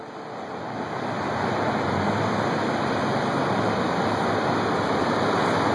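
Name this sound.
background noise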